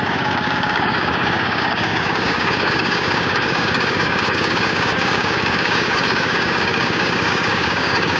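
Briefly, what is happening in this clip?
Small single-cylinder diesel engine running steadily under load, driving a paddy thresher's drum as rice sheaves are fed in, with a steady whine over the engine note.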